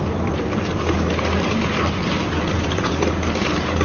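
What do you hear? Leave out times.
Spatula beating soft butter and powdered sugar in a mixing bowl: faint, irregular scraping and swishing strokes over a steady low hum.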